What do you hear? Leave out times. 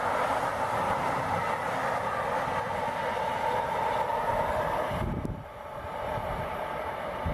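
Electric-hauled container freight train passing close by.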